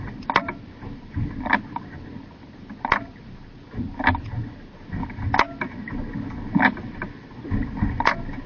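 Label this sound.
boat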